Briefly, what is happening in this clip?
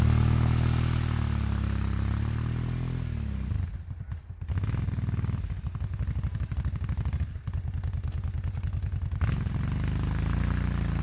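Kawasaki Brute Force 750 ATV's V-twin engine revving up and down as the quad works its plow through packed snow.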